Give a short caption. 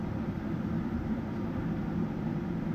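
Steady low rumble inside the cabin of a Boeing 777-300ER: its GE90-115B engines and airframe noise, even in level throughout with no spool-up or change.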